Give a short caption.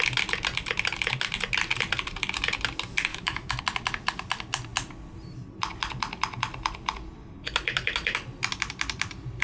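Typing on a Think6.5 mechanical keyboard with a black polycarbonate case, Zealios v2 tactile switches with 67 g springs lubed with Tribosys 3204, and GMK keycaps.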